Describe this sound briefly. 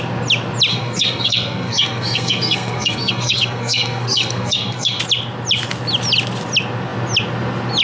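Five-day-old chicks cheeping: short, high, falling peeps in quick runs.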